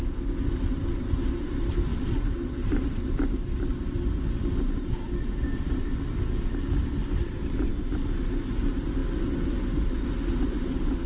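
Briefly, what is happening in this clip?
Claas Axion 850 tractor's six-cylinder diesel engine running steadily while driving on the road, pulling a slurry tanker.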